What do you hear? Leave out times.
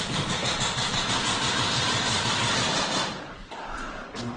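Airsoft gun firing on full auto.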